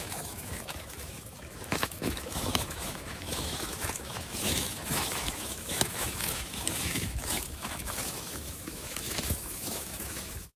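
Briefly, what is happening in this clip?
Dry leaves and twigs rustling and crackling on a forest floor as a wristwatch on a cord is dragged through the leaf litter, with footsteps in the leaves.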